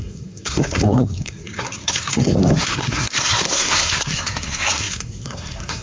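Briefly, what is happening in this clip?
Feet and a small dog's paws wading through ankle-deep seawater, sloshing and splashing in irregular steps.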